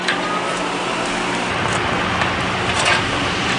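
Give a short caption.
Small twig fire burning in a fire-brick rocket stove, a steady rush with a few sharp crackles and snaps as sticks are pushed into the feed opening.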